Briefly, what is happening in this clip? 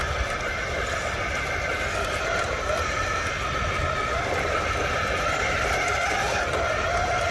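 Cross RC Demon SU4 crawler's brushless motor and geared transmission whining steadily as the truck crawls slowly up a rock.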